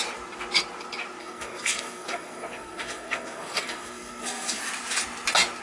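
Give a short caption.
Metal parts of a gas furnace's replacement exhaust fan motor assembly clinking, clicking and knocking as they are handled and fitted by hand, in irregular short sounds.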